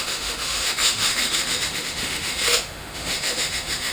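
Cabinet door being scrubbed by hand with TSP cleaning solution: rapid back-and-forth rubbing strokes, about three a second, with a brief pause about three seconds in.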